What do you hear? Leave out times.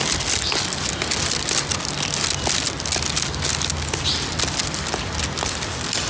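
Rustling and crackling of someone moving on foot through dry brush.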